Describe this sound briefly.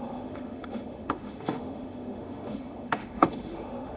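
Slices of hot chouriço sausage frying in a pot, with a steady sizzle and a few sharp clicks of a spoon against the pot.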